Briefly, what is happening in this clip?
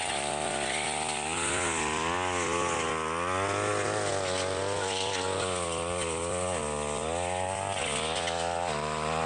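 Brush cutter engine running, its pitch rising and falling again and again as it cuts through weeds.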